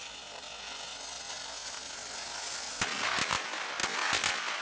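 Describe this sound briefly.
A hanging string of Shogun flashlight firecrackers going off.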